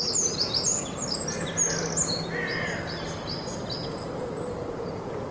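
Dawn chorus of songbirds: many quick high chirps and trills overlapping, thickest in the first couple of seconds and thinning after, over a faint steady low hum.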